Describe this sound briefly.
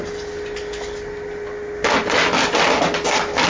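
Heavy brown paper leaf bag crackling and rustling in repeated bursts as a cat paws at, climbs onto and burrows into it, with a steady low hum underneath.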